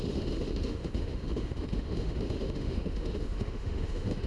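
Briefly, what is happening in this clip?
Steady road and wind noise from inside a car moving at speed, with air rushing and buffeting past the microphone at the side window.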